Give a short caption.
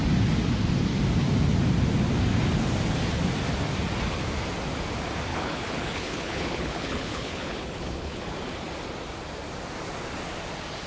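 Ocean surf breaking and washing up a sandy beach.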